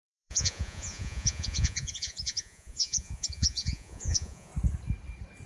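A caged king konin, a sunbird kept as a songbird, singing a fast, unbroken run of sharp, high chirps, with low thumps underneath.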